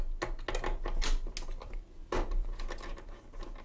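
Hardware being handled inside an open PC case while an AIO cooler's fans and parts are repositioned: irregular small plastic clicks and knocks, with two sharper knocks about a second and two seconds in.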